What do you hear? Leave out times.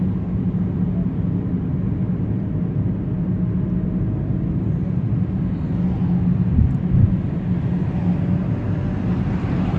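Car interior noise while driving in town: the engine's steady low hum and tyre and road noise inside the cabin, swelling a couple of times.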